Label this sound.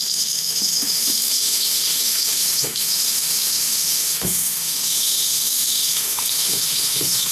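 water tap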